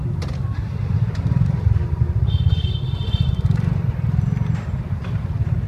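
Steady low rumble of outdoor street background noise, with a few light clicks and a brief high-pitched tone about two and a half seconds in.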